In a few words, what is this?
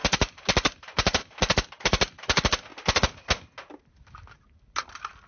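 suppressed rifle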